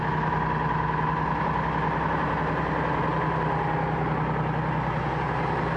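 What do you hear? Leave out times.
Diesel engine of a Mercedes-Benz Unimog running steadily as the truck drives slowly past pulling a trailer.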